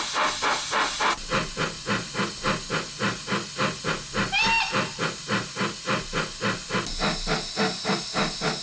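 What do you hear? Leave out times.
Model steam locomotive exhaust from a DCC sound decoder (Wheeltappers 1P steam sound) played through small model-railway speakers.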